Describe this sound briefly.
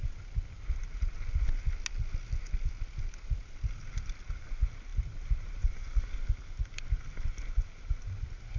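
Specialized mountain bike riding fast down a rough dirt singletrack. Bumps and vibration from the trail come through the camera mount as a continuous low rumble and thudding. A few sharp clicks or knocks from the bike sound over the rumble.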